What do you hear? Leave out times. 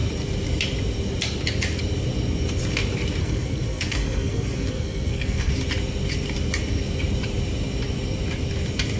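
Plastic toy trucks handled and set down on a tiled floor: scattered light clicks and taps, about a dozen across the stretch, over a steady low background hum.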